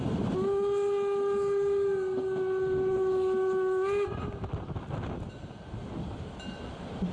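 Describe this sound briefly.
Steam whistle of an SDG 2-10-2 narrow-gauge steam locomotive.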